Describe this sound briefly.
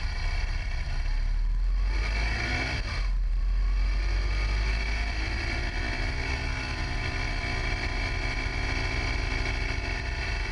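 Motorcycle engine running under a rider's throttle, its pitch falling and rising through gear changes and bends, over a heavy low rumble of wind on the microphone.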